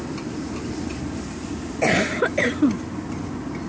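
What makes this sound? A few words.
cough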